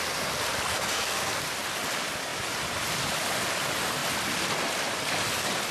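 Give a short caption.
Small Lake Michigan waves washing onto a sand beach, a steady rushing noise that swells a few times, mixed with wind buffeting the microphone.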